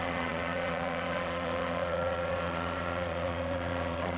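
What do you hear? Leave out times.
Fiat Hitachi EX165 tracked excavator's diesel engine running steadily as the machine works its boom and bucket, with a steady whine over the engine note.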